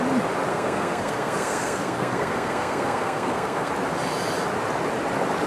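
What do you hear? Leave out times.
Steady rushing of river water flowing over rocks.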